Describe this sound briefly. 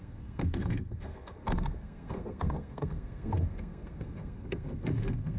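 Hollow knocks and clatter of gear against a plastic kayak as a fish-measuring board is pulled out and handled.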